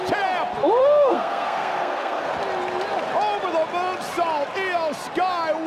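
Wrestling TV broadcast audio: excited commentary voices over a steady arena crowd din, with one loud, drawn-out shout rising and falling in pitch about half a second in.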